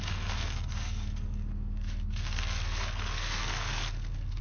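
Crinkly brown kraft packing paper being pulled out of a cardboard box and crumpled, in several crackling rustles, the longest in the second half. A steady low hum runs underneath.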